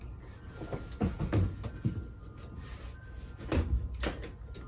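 A handful of knocks and clunks from hands working at the ice-chest incubator and its egg trays, the loudest about one and a half seconds in and another near the end, over a faint steady hum.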